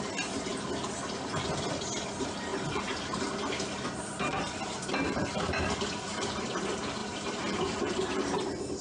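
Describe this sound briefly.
Kitchen tap running into a sink full of dishes.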